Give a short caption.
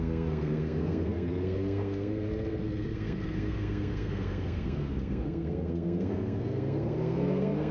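Sport motorcycle engine heard from the rider's seat, pulling away at low speed with the revs rising and falling a few times.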